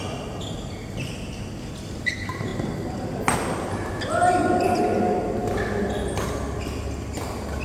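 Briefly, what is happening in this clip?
Badminton rally.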